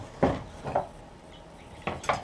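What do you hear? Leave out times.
Wooden leg pieces and a metal sliding bevel being handled and set down on a wooden workbench while a cut line is marked: about a dozen light knocks and clacks.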